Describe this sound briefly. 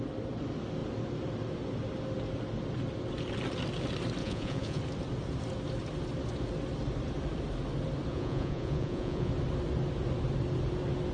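Autec automatic car wash machinery heard from inside the car as a steady rumble with a faint hum.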